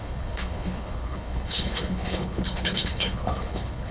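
Small hand sculpting tools clicking and clinking as they are picked up and set down on a desk: a handful of sharp taps, the loudest a little under two seconds in, with more following over the next second and a half. A low steady hum runs underneath.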